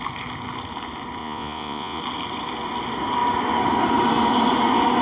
Sound effects > Vehicles
Sounds of a tram in wet, cool, and windy weather. Recorded using a mobile phone microphone, Motorola Moto G73. Recording location: Hervanta, Finland. Recorded for a project assignment in a sound processing course.
drive, vehicle